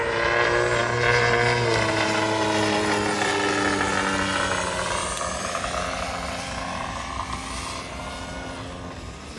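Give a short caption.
Radio-controlled aerobatic model airplane in flight, its motor and propeller note rising and falling in pitch through manoeuvres.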